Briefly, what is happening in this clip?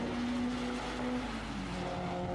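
Track cars running on a wet circuit: an engine note holds.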